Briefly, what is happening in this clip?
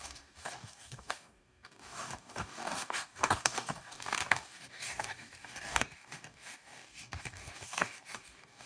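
Paper envelopes and banknotes being handled, rustling and crinkling irregularly.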